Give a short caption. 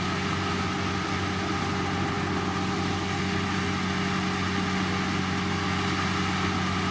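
Diesel engine of heavy road-paving machinery running steadily at a constant speed, a low even hum with no change in pitch.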